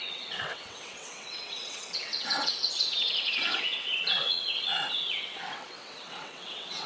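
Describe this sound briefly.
Small birds chirping and twittering, several at once, in a steady chorus of short high calls.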